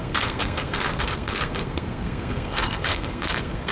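Plastic layers of a MoYu AoFu WRM 7x7 speedcube clicking as they are turned by hand: two runs of quick clicks with a pause of about a second between them.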